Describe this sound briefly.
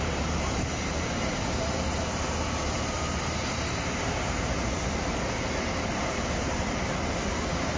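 Airbus A350-1000's Rolls-Royce Trent XWB jet engines heard from a distance as the airliner decelerates down the runway after landing: a steady rushing noise over a low hum.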